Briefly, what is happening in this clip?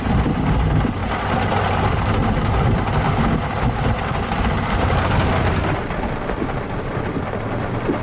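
Heavy rain in a thunderstorm.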